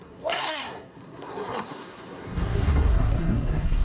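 Whitewater rushing below a concrete dam: a loud, steady, deep rush that starts suddenly about two and a half seconds in. Before it comes a short voice-like call.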